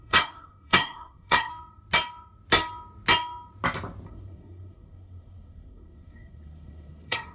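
Hammer striking the steel yoke of a Jeep Cherokee axle shaft to drive out the U-joint cap: about eight sharp, ringing metal-on-metal blows, a little under two a second, stopping about three and a half seconds in. One lighter clink follows near the end.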